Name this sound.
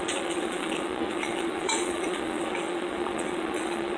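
spoon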